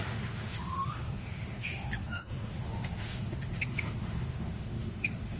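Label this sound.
baby monkey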